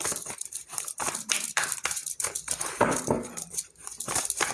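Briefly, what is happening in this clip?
A tarot deck being shuffled and handled by hand.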